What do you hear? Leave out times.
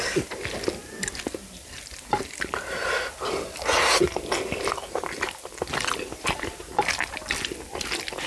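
Close-miked chewing and wet mouth smacks of a man eating rice and curry by hand, with many short sharp clicks and some crunching throughout.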